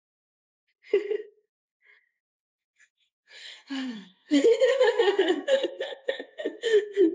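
A woman laughing: a loud, rhythmic run of laughs from about halfway through, after a short vocal sound about half a second in.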